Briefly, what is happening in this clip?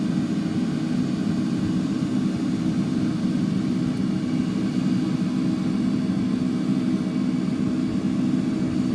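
Boeing 757-200's turbofan engines spooling up to takeoff thrust, heard from inside the cabin.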